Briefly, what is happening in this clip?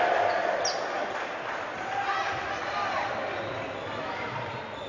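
Live game sound in a large gym: a basketball bouncing on a hardwood court amid indistinct spectator chatter and shouts.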